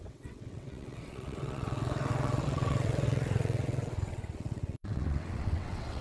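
Motor vehicle engine going past close by, a low rumble that builds to its loudest about three seconds in and then fades. About four and a half seconds in, the sound drops out for a split second.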